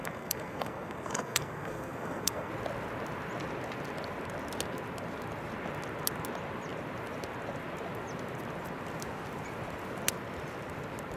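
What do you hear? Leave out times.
Open wood fire crackling.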